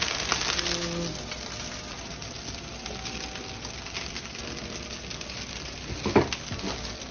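Rice frying in oil in a skillet, a steady sizzle, with two light knocks near the end.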